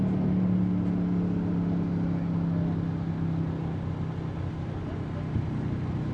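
Land speed race car's engine running hard on a salt-lake speed run, a single steady engine note that fades and drops slightly in pitch as the car moves away.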